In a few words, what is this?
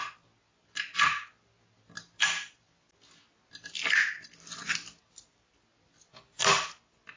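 slime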